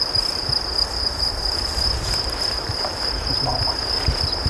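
An insect trilling steadily at one high pitch.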